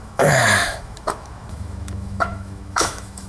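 A single cough about half a second in, the loudest sound, among a few light metallic clicks and knocks as the ignition distributor is worked loose and lifted out of the BMW M10 four-cylinder engine.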